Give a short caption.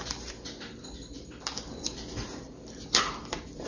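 Blue painter's tape being peeled, torn and pressed down, with parchment paper and drysuit fabric being handled.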